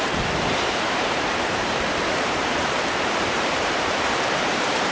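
Steady, even rushing noise of wind and water at the shore, with no distinct events.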